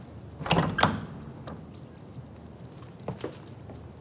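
A wooden door being opened, with two short sounds close together about a second in, answering a knock. Two faint brief clicks follow near the end.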